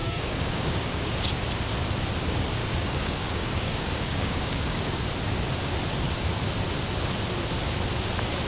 The sounds of a sunny afternoon in the Chengwatana State Forest
Minnesota, United States, 10 August 2022, 11:20